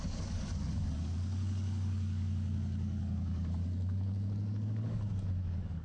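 Car engine and exhaust running at a steady deep rumble, its pitch stepping up slightly about a second in, then cut off abruptly near the end.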